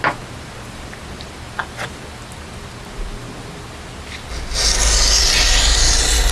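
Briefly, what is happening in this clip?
A utility knife blade drawn through a sheet of P500 sandpaper, cutting it in two strokes.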